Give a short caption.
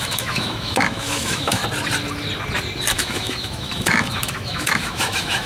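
Kitchen knife cutting through a large fish on a wooden chopping block, its blade knocking on the wood now and then in sharp single strikes.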